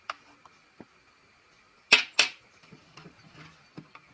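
Light clicks and taps of small plastic toy groceries being handled in a toy fridge. A sharper double knock comes about two seconds in, as a miniature tin is taken out and set down on the table.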